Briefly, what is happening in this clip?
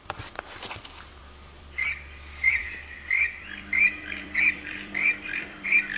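Recorded toucan calls played through the small speaker of a children's sound book.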